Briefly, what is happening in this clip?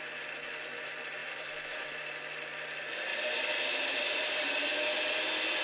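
Countertop blender running, puréeing cashews and water into a cream.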